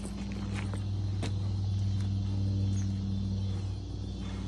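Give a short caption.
A steady low mechanical hum, with a few faint footsteps on pavement and crickets chirring faintly.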